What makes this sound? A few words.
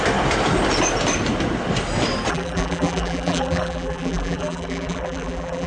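train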